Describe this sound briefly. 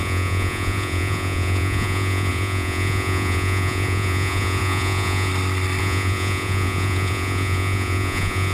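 Small outboard motor pushing an inflatable dinghy, running at a steady pitch.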